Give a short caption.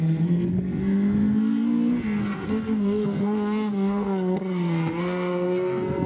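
Honda Civic hatchback's engine revving hard, its pitch climbing and dropping again and again as the car is driven fast around a tight coned course.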